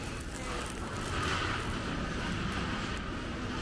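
Steady background noise of a shop interior: an even hiss with a low hum and nothing standing out, louder from about a second in.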